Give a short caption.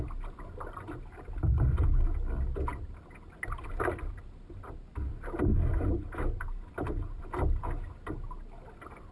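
Choppy lake water lapping and splashing against the hull of a small boat.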